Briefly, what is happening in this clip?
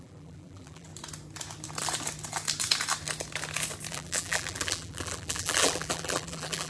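Foil wrapper of a Bowman baseball card pack crinkling as it is handled and opened by hand.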